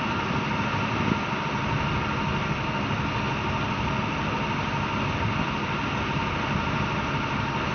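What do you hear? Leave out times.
Steady engine idling.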